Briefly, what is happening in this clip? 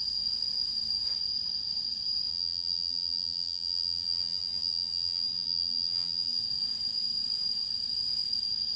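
Insects trilling in one steady, unbroken high tone, with scattered light clicks and knocks now and then.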